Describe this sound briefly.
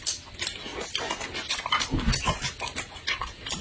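Crayfish being peeled and eaten: shells cracking, with sucking and chewing clicks. Short whimpering calls from a dog come in between.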